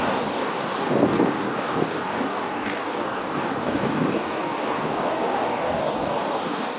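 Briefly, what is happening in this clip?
Road traffic on a multi-lane road: a steady rush of tyres and engines that swells as vehicles pass.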